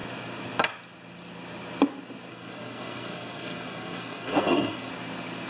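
Two sharp knocks of a small metal carburetor being handled and set down on a steel workbench, about a second apart, over a steady shop hum, followed by a brief scuffing rustle near the end.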